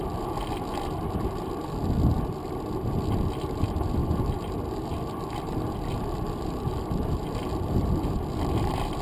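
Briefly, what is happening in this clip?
Mountain bike rolling along a paved trail, heard through a handlebar-mounted GoPro Hero 2 in its housing. A steady, muffled rumble of tyre, wind and vibration noise, with irregular bumps.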